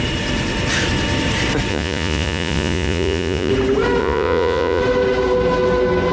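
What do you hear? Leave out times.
Helicopter running, heard as a steady noise inside its cabin.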